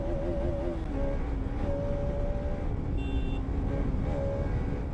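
Bajaj Pulsar RS200's single-cylinder engine at high revs under hard acceleration. Its steady pitch breaks off and resumes a few times, as with gear changes. Wind rushes over the camera microphone.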